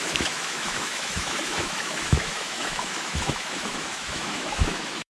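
Steady rushing noise, like running water, with low thuds about once a second; the sound cuts off abruptly near the end.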